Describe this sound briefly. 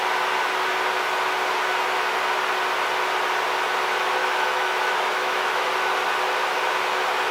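Steady hum and hiss of video projector cooling fans, with several faint whining tones held level throughout.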